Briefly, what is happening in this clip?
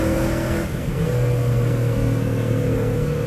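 2017 Ford Mustang GT's 5.0 L V8, fitted with catless Kooks long-tube headers and an aftermarket exhaust, heard from inside the cabin pulling under load with its pitch slowly rising.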